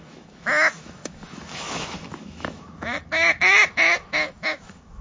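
Duck quacking: a single quack about half a second in, then a quick run of about seven quacks, loudest in the middle.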